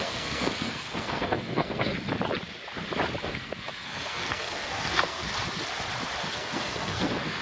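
Water rushing and splashing along the hull of a sailboat moving fast through waves in a fresh breeze, with wind buffeting the microphone.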